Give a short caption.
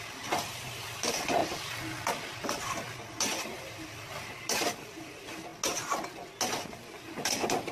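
Spatula stirring and scraping a thick banana-blossom curry (mochar ghonto) in a metal kadai.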